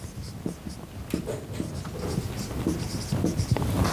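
Marker pen writing on a whiteboard: a run of short, separate scratchy strokes and taps as a word is written out.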